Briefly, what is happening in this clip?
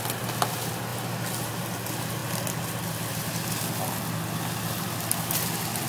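Jeep Wrangler engine idling with a low, steady hum, under scattered light crackles and ticks.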